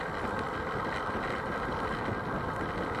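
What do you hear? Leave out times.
Steady wind rushing over a bike-mounted camera's microphone while riding a road bicycle at speed, mixed with tyre and road noise.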